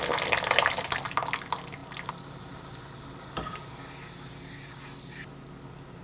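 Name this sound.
dripping water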